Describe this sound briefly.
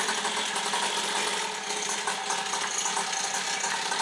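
Small 49cc two-stroke engine of a child's mini dirt bike running with a buzzing drone.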